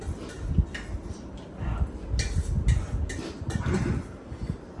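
Metal fork clicking and scraping against a plate, a few separate clinks.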